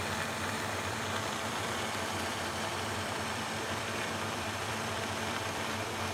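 Vitamix high-speed blender motor running steadily, blending a smoothie to a creamy consistency, with a constant hum under the whir. It stops abruptly near the end.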